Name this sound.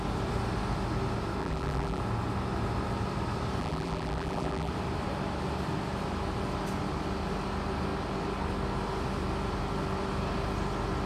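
rail motor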